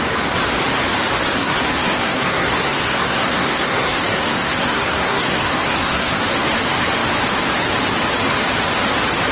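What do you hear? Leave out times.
Twin Falls, a tall two-cascade waterfall, rushing steadily: an even, unbroken hiss of falling water, more bright than deep.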